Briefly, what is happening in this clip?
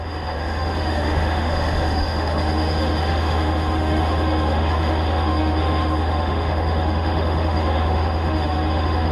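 Kirovets K700-A tractor's V8 diesel engine running steadily under load while it pulls a disc harrow through the field.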